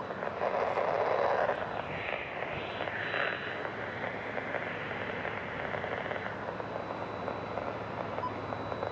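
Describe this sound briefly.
Railroad scanner radio with its channel open, giving a steady rushing static with a thin, steady high whistle.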